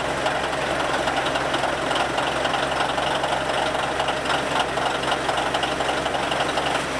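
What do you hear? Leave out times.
A diesel engine idles steadily throughout.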